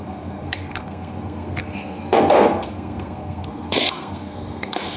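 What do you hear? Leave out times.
Small metallic clicks and taps of an adjustable spanner and brass exhaust flow control regulators being handled on a pneumatic valve body, over a steady low hum.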